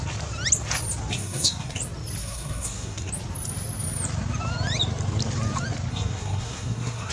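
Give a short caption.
High-pitched squeaky animal calls.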